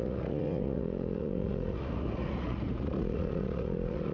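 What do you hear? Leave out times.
Yamaha WR250F dirt bike's four-stroke single-cylinder engine running steadily while being ridden, its pitch rising and falling with the throttle.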